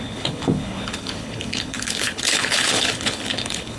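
A foil trading-card pack wrapper crinkling and tearing as it is ripped open by hand. A couple of light clicks come first, then a run of crackles in the second half, loudest in the middle.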